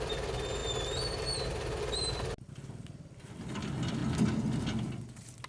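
Dump truck's diesel engine running steadily, cutting off suddenly about two and a half seconds in. Afterwards it is quieter, with a low rumble swelling in the middle and a few short bird chirps near the end.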